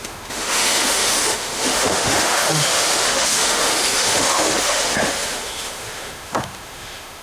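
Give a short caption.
Metal-on-metal work in a Dodge 9 1/4 differential while ring-and-pinion backlash is being set.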